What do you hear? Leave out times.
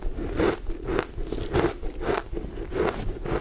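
Close-miked biting and crunching of a frost-covered ice block dusted with matcha powder: a dense, steady run of crisp crunches.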